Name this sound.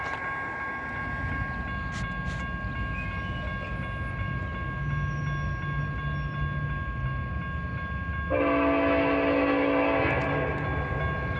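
train horn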